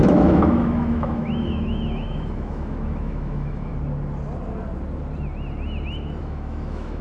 taormina, piazza IX.aprile - piazza IX.aprile, morning
same place in the morning, clean up service
Taormina ME, Italy